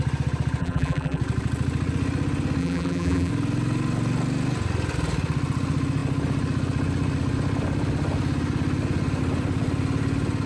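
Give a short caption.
Motorcycle engine running steadily while being ridden, a low throbbing exhaust note.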